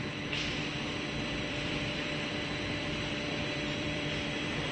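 Two spindles of a twin-head CNC router running and cutting into a board: a steady machine noise with a few constant thin tones held throughout.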